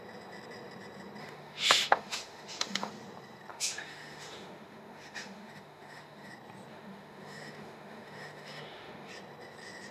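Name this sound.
handling noise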